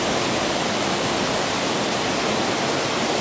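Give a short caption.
A cascade of water spilling over rock into a pool: a steady, even rushing.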